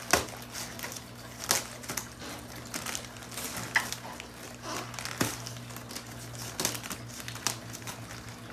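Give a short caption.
A plastic courier mailer bag crinkling and rustling as it is cut open with small scissors, with many short, sharp snips and crackles scattered throughout.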